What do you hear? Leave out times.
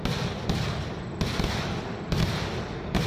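Festival fireworks display going off in a continuous barrage.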